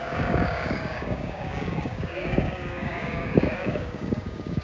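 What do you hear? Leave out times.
A flock of sheep bleating, many calls overlapping one another without a break.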